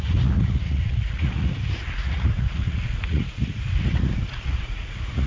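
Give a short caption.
Gusty wind buffeting the microphone, heavy in the low end and rising and falling, over the swish of cross-country skis gliding on packed snow with scattered short pole plants.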